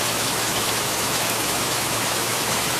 E Coll St, New Braunfels, TX, Verenigde Staten - thunder and trains in New Braunfels, Texas
thunder and trains in New Braunfels, Texas
Texas, United States of America, 10 July 2005